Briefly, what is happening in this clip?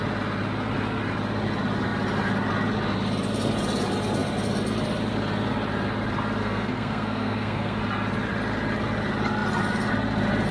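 John Deere 5055D tractor's three-cylinder diesel engine running steadily under way, heard from the operator's seat.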